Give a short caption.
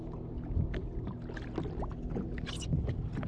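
Irregular splashes and knocks as a snapper is brought up and landed at a jet ski's side, over a steady low engine hum.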